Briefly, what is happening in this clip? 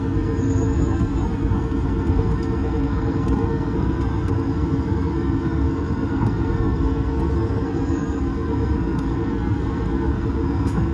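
Airbus A220-300 cabin noise: its Pratt & Whitney PW1500G geared turbofan engines and the airflow make a steady loud rumble with a droning hum in it.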